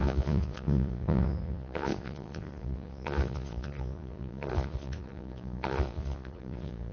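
Honda C70 Cub's 72 cc single-cylinder four-stroke being kick-started on full choke: the kick-start lever is pushed down about once a second and the engine turns over with each kick but does not fire.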